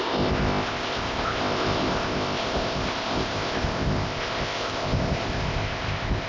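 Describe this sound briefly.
Class III whitewater rapids rushing and churning around an inflatable raft, with wind buffeting the microphone.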